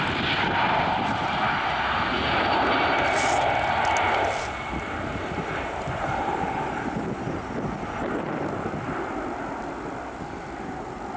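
Airbus A320 twin jet engines at take-off thrust during the take-off roll: a loud, steady rushing noise with a thin whine. It drops somewhat about four and a half seconds in and eases further as the aircraft moves away.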